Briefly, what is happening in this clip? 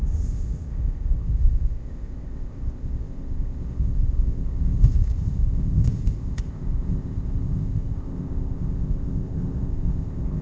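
Engine and road rumble inside a Volkswagen Golf Mk7's cabin, steady and low, as the car pulls away and gathers speed. A few faint short clicks are scattered through.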